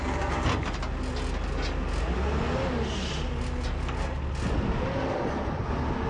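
BOMAG BW 213 PD roller-compactor's diesel engine running as the machine is driven along a trailer deck, its pitch rising and falling twice. Several clanks and knocks come between about a half and four and a half seconds in.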